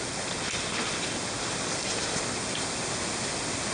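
Steady faint hiss, with a light tick just under a second in.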